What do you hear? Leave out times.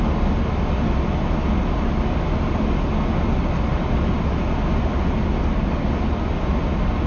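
Steady airliner cabin noise of a Boeing 777-300ER in flight, a broad hum of engines and airflow.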